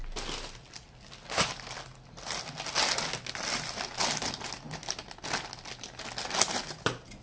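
Thin red plastic mailer bag crinkling and rustling as it is handled and cut open with scissors, in irregular bursts with a few sharp clicks, starting about half a second in.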